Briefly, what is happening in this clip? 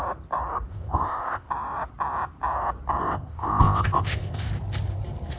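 A hen calling over and over: a run of about a dozen short, pitched calls.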